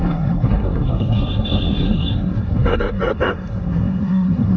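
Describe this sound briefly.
Yamaha sport motorcycle engine running at road speed in traffic, heard from the rider's seat.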